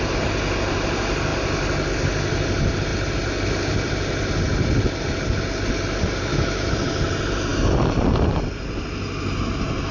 Rheinfähre Kaub, rhine river, ferry crossing
Ferry captains are proud and sad. They
e seamen, but they never set off to new lands. Approximately 2 minutes and 30 seconds from one bank to the other are yet a trip worth taking.
20 July 2010, 15:55